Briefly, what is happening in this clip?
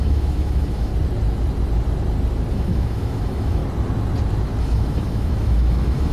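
Steady low rumble of a car moving in traffic, heard from inside the cabin.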